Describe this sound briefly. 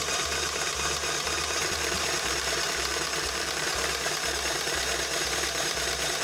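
Singer TS-380 Plus Tiny Serger, a small three-thread serger, running and stitching along a fabric edge.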